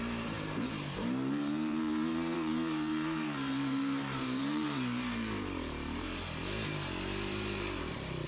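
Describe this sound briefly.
Enduro motorcycle engine under load on a steep sandy climb, its revs rising and falling again and again with the throttle.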